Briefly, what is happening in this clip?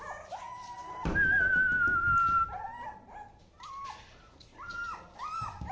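A litter of young Rottweiler puppies whimpering and squealing together in a steady run of short high cries. Three longer, louder whining cries stand out, each sliding slightly down in pitch.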